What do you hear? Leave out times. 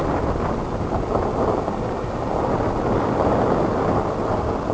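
Loud, overloaded rumble of wind buffeting a hood-mounted camera's microphone, mixed with the engine and spinning tyres of a 2004 Cadillac CTS doing donuts in snow.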